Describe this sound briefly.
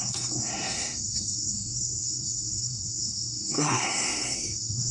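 Steady high-pitched chorus of insects.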